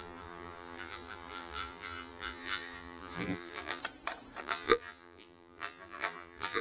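Small socket ratchet clicking in short irregular runs while the bolt of a motorcycle exhaust clamp is tightened.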